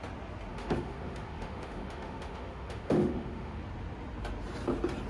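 Oster countertop toaster oven being opened: a click at a control knob, then a loud clunk as the door swings down open about three seconds in, and a lighter knock near the end.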